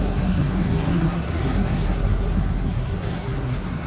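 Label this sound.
engine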